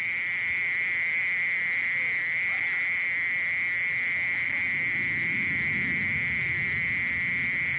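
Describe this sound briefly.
Oriental mole cricket (Gryllotalpa orientalis) singing at 27 °C: a continuous, even trill.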